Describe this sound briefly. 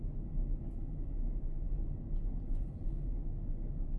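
Indesit front-loading washing machine running its spin after the first rinse: a steady motor and drum rumble with scattered light clicks.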